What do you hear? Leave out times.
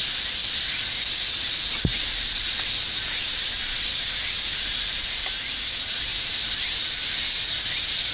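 Steady high-pitched insect chorus from the surrounding summer woods.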